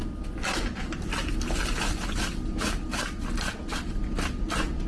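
A spoon scooping and tipping powdered biryani masala into a marinade, with irregular light clicks and scrapes.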